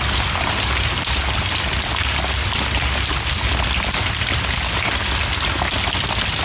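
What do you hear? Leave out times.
Steady rain falling on leaves, with many single drops ticking sharply against the hiss.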